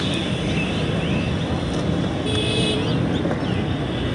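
Outdoor ambience: a steady low rumble with a few faint bird chirps scattered through it and one brief higher call about halfway.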